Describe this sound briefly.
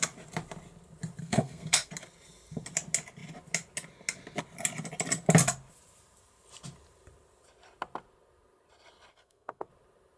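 Keys being tried one after another in the keyhole of a mortise bolt lock: rapid metallic clicking, rattling and scraping, with none of them fitting.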